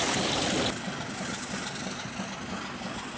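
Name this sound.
ship engine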